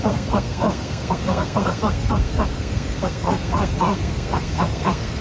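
Pekin ducks quacking in a rapid, continuous run of short calls, about four a second, each falling slightly in pitch.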